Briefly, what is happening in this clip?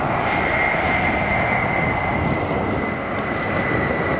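Embraer E175's twin turbofan engines (GE CF34) on landing approach.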